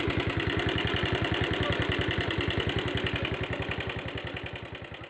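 Motorcycle engine idling with a steady, rapid, even beat, fading away near the end. It is running the bike's generator, which powers the newly wired USB phone charger.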